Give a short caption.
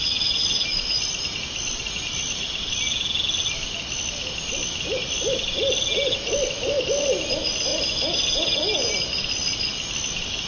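High, pulsing chirps of night insects, several rhythms overlapping.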